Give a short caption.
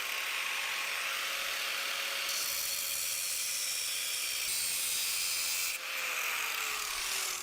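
Angle grinder running at full speed and cutting two notches into the inner ring of a wheel beauty ring, the noise turning harsher during each cut.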